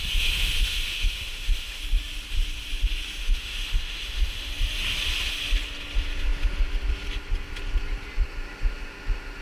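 Skis sliding and scraping over firm snow, a steady hiss, with wind buffeting the action camera's microphone in low gusty thumps. The ski hiss fades about five and a half seconds in as the skier slows, leaving the wind rumble and a faint steady hum.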